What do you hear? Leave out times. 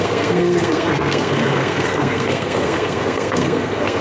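Water poured in a steady stream into a pot of simmering fish stew, splashing into the liquid.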